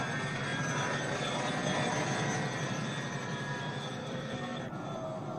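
T-34-85 tank's diesel engine running: a steady, dense engine rush with a faint whine that rises and falls, easing off about five seconds in.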